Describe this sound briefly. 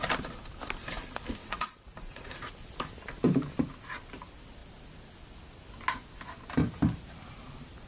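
Scattered clicks and a few louder knocks of an Ethernet cable being handled and its RJ45 plug pushed into the port on the back of a cable modem.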